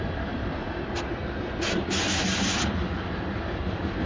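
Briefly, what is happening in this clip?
Freight train's covered hopper and tank cars rolling past: a steady rumble of steel wheels on rail, with sharp clicks here and there.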